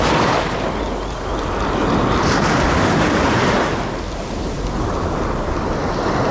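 Surf washing onto the beach, swelling twice, with wind buffeting the microphone. The sound cuts out for an instant near the end.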